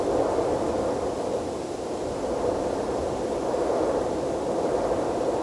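Steady rushing ambient noise, even and unbroken, with no distinct bird calls.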